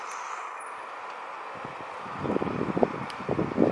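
Steady road-traffic hum, joined about halfway through by a louder, uneven rumble from a passing vehicle.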